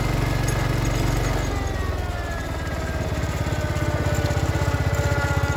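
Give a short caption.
John Deere 140 H3 garden tractor's single-cylinder Kohler engine running steadily under load while pulling a sleeve-hitch moldboard plow through sod.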